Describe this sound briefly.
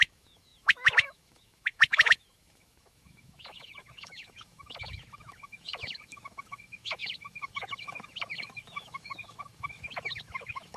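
Common quail calling.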